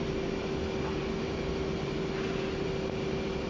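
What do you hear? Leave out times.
Hardinge SR 150MSY CNC turning center running under power: a steady hum with a steady mid-pitched whine from the spinning drive, and a few faint clicks.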